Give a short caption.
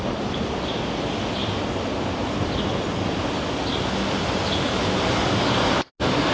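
Steady outdoor city ambience: an even rushing wash of traffic and wind on the microphone.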